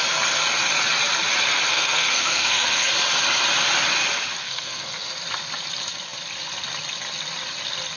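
Oxtail pieces sizzling as they brown in a hot enamelled cast-iron pot, a steady loud hiss that drops to a quieter sizzle with a few crackles about four seconds in.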